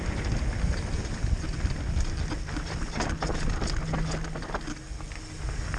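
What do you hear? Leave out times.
Mountain bike riding fast down a dirt and gravel trail: tyres rolling over loose stones with scattered clicks and knocks from the bike, over a steady low wind rumble on the camera microphone.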